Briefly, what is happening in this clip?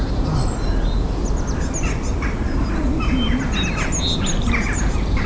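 Wild birds calling outdoors: a dense, irregular run of short chirps and calls, some close together in quick series, over a steady low rumble of background noise.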